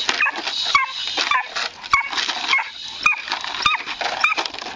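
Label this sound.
puppy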